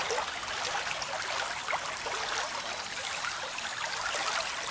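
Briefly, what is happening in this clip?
Running water from a stream, babbling steadily with fine splashing and trickling.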